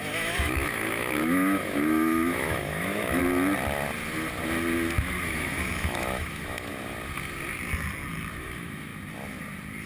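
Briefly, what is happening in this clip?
Honda CRF250R four-stroke single-cylinder motocross engine, heard close up while riding.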